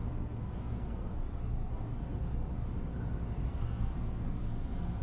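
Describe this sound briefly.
Steady low rumble of a large car ferry under way, its engines and hull vibration heard inside the passenger deck.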